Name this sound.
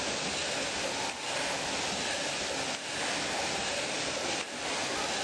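factory machinery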